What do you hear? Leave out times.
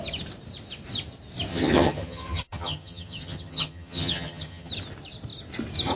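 Chickens clucking.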